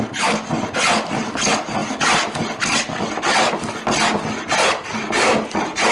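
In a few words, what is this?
hand plane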